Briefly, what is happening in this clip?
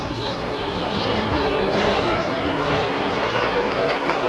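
Subway train on an elevated steel structure approaching and running past.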